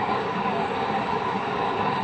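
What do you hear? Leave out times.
Homemade cement waste-oil stove burning with a steady, even rushing noise from its blue flame.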